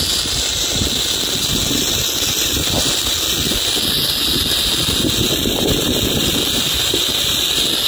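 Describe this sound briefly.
Red Bengal flare on a stick burning with a steady hiss.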